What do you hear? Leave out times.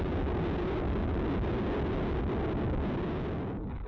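Loud, steady, crackly rumbling roar picked up by a home security camera's microphone, heavy in the low end.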